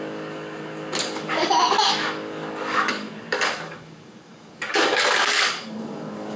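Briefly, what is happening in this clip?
A baby's short excited squeals and laughs.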